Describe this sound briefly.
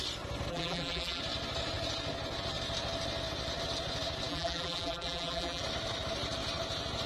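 Engine of a homemade circular-saw sawmill running steadily.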